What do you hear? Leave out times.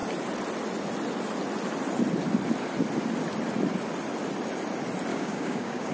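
Fast, turbulent river water rushing and churning, with wind buffeting the phone's microphone.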